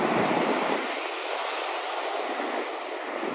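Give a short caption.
Ocean surf breaking and washing up the beach in a steady rush, with some wind on the microphone.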